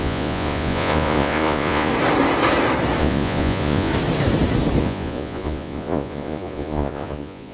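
Tornado-strength wind with driving rain, a loud steady rush of noise that eases off in the last two seconds, with a few short knocks near the end.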